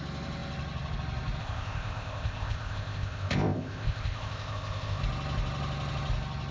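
1959 Chevrolet Apache's 235 straight-six idling steadily, heard close to the tailpipe. A single sharp thump comes a little past halfway through.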